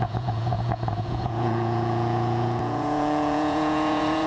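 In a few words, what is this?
car engine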